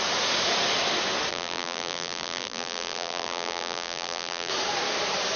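Steady hiss of rainfall, even and unbroken, with a short dropout about halfway through.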